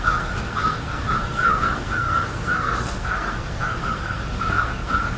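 An animal calling in a steady rhythm, short repeated calls about three times a second, over a faint low outdoor background.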